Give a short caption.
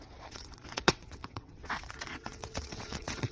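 Plastic shrink wrap being torn and peeled off a vinyl record sleeve.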